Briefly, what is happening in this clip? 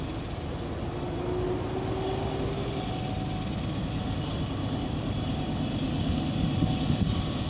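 Steady low rumble of a distant approaching freight train, a Union Pacific locomotive and its consist still far down the track.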